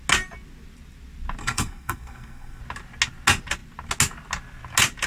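The ZX Spectrum +2's built-in Datacorder cassette deck being worked by hand: a string of sharp mechanical clicks and clunks as its piano-key transport buttons are pressed and latch or release, with the tape motor whirring faintly between presses as the freshly repaired deck is tested.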